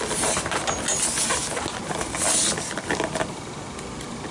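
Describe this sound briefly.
Leather glove lace being pulled and worked through the lace holes of a baseball glove's fingertips.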